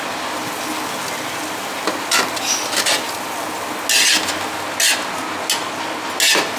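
Metal spoon scraping and clinking against the inside of a large aluminium cooking pot as cooked biryani rice is stirred and mixed: about seven short scrapes, the longest about three and a half seconds in and again near the end, over a steady hiss.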